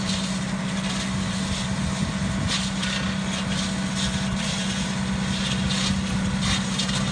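Tractor engine running steadily under load, driving a mechanical olive pruner, with short bursts of hissing several times as the pruning head's blades cut through olive branches.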